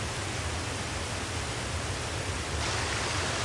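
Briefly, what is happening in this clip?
Waterfall rushing, a dense steady roar of falling water that shifts slightly in tone as the shots change.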